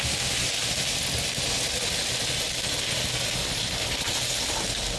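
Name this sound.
grill fire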